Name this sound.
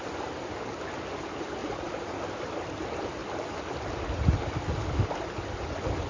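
stream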